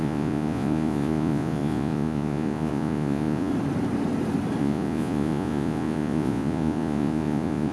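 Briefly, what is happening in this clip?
Route bus driving, heard from inside the passenger cabin: a steady drone of engine and road noise.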